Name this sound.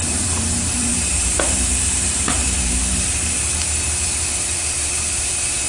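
metal parts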